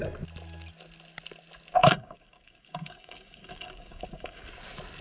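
Underwater sound picked up by a diver's camera on a reef: a watery hiss with scattered faint clicks and crackles, and one short loud gushing burst about two seconds in. A steady low hum stops about a second in.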